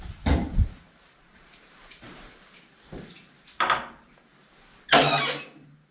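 Irregular footsteps and scuffs of a person walking through a stairwell, with a louder, drawn-out scuff about five seconds in.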